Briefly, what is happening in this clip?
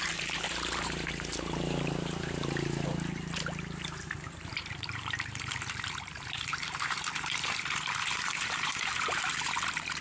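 A crowd of Sangkuriang catfish splashing and churning at the water surface in a feeding frenzy as feed pellets are scattered among them.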